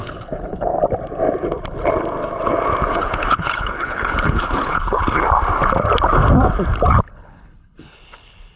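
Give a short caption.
Muffled underwater sound picked up through a submerged camera: water gurgling and sloshing.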